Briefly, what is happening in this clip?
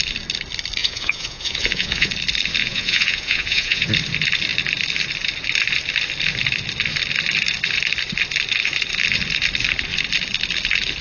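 Underwater sound through a diving camera's housing: a steady fine crackle.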